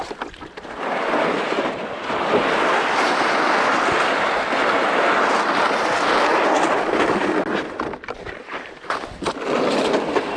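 Plastic ice-fishing sled dragged over rough ice: a steady scraping rattle for about seven seconds, which breaks up into scattered scrapes and boot steps on the ice near the end.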